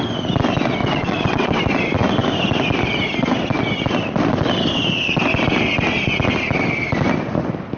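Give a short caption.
Fireworks display.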